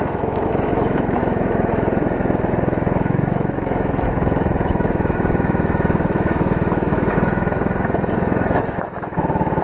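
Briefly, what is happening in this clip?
Go-kart's 212 cc single-cylinder small engine running as the kart is driven, its note rising and falling with the throttle.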